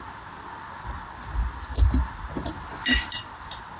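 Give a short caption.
A knife blade cutting through small translucent soap beads held between the fingers: a string of sharp crisp clicks and crunches, about a dozen at uneven intervals, some with a soft low thud.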